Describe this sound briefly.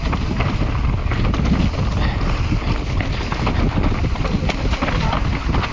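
Enduro mountain bike ridden fast down a rough trail: wind buffeting the action camera's microphone, over a constant clatter of knocks and rattles from the bike and tyres on the ground.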